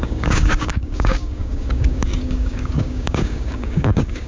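Irregular clicks, knocks and scrapes of the camera being handled close to the microphone, over a low steady rumble of the train.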